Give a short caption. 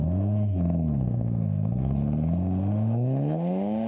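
Nissan 240SX's turbocharged SR20DET four-cylinder engine revving up and down hard through a drift, with tyres squealing as the car slides, running with a blown turbo.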